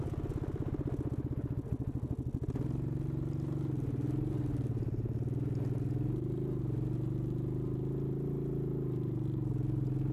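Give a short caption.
ATV engine running, heard up close from a camera mounted on the quad, its pitch rising and falling with the throttle as it rides.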